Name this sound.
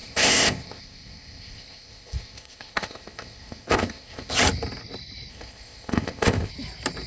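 drill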